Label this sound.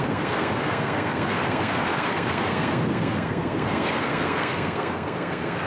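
boat on water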